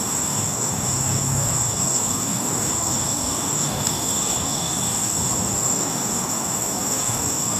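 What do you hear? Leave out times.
Insects singing in a steady, high-pitched chorus.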